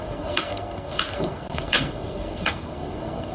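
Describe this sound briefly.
Kitchen knife cutting vegetables on a wooden cutting board.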